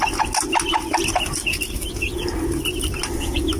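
Mother hen clucking in a quick series, about five short clucks a second, then only a few scattered clucks after about a second and a half. It is a hen's food call to her chicks at the feed.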